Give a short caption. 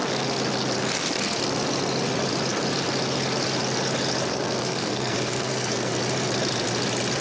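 Jacobs radial aircraft engine in a 1939 Plymouth truck running loud and steady.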